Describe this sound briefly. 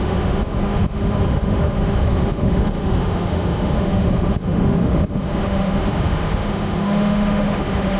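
DJI Phantom quadcopter's motors and propellers whining steadily, heard close up from the camera on board.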